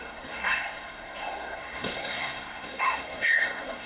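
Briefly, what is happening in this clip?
Babies vocalizing: short, high-pitched squeals and babbles, several times.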